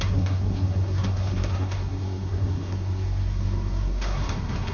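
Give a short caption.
Cercanías electric commuter train at the platform, its electrical equipment humming steadily.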